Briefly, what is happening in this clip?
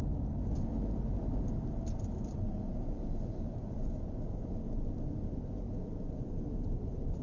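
Car engine idling: a steady low rumble that holds an even pitch, without revving.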